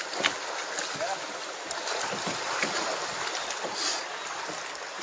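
Sea water lapping and splashing against a kayak's hull, with light drips and splashes from paddling scattered throughout.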